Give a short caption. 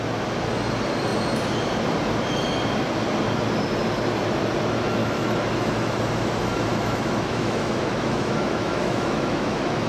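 Steady rumble and running noise of a Sotetsu electric train at Yokohama Station.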